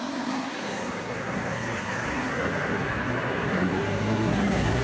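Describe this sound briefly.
Electric locomotive running light, pulling away along the track, under a steady rush of wind noise.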